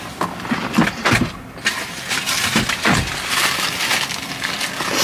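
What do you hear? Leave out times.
Close-up chewing with scattered mouth clicks.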